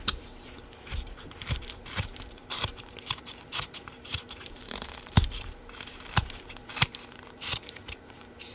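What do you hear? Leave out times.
Folding whittling knife taking short slicing cuts into a small wooden blank.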